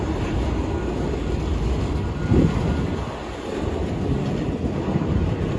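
Freight train of autorack cars rolling past at a grade crossing: a steady low rumble of wheels on rail, with a louder clunk about two seconds in.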